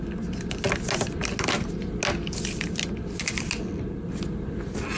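Plastic Crayola markers clicking against one another as they are sorted in the hand and set down one by one on a sheet of paper on a tabletop: a scatter of light clicks and taps, the loudest a little over two seconds in.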